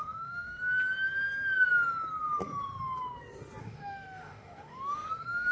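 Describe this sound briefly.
Emergency vehicle siren sounding a slow wail: each cycle rises quickly.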